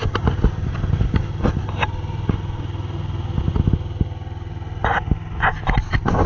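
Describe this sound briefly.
An engine running steadily with a low hum.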